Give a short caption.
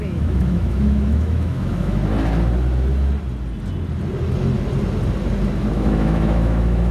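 Jeepney engine running heard from inside the cab, its note shifting up and down as the vehicle accelerates and eases off in traffic.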